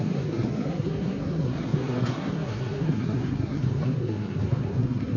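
Steady low rumble of running vehicle engines, with a faint click about two seconds in.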